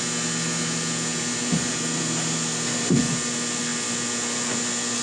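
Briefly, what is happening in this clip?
Low steady electrical hum.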